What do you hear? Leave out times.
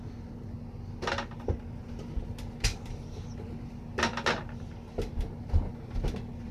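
A small ball striking an over-the-door mini basketball hoop and the closet door it hangs on.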